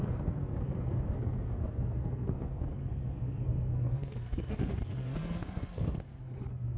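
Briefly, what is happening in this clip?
Lada VAZ 2107's four-cylinder engine running hard under load at racing pace, over a dense rush of tyre and gravel noise and wind on the microphone.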